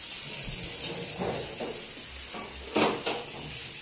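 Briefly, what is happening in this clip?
Eggplant slices for baingan bhaji sizzling as they shallow-fry in pans on a gas stove, a steady hiss.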